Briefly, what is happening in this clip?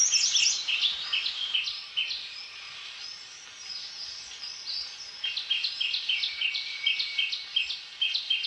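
Chestnut-fronted shrike-babbler calling.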